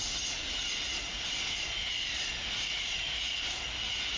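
LNER Azuma high-speed train passing through the station at speed: a loud, steady rushing that swells in even pulses about every two-thirds of a second.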